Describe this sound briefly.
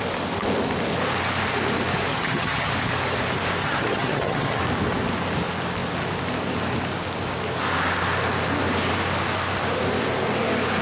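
Steady rain falling on dead leaves and the ground, an even patter throughout.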